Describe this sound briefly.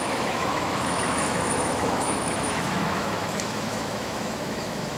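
Road traffic: motor vehicles passing.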